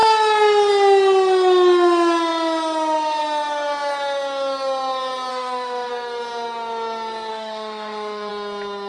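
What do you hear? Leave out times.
Federal Signal 508-128 rotating mechanical siren holding a steady tone, its loudness swelling and fading as the horn turns.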